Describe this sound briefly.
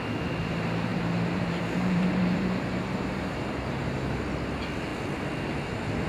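Steady outdoor wind noise and a low rumble.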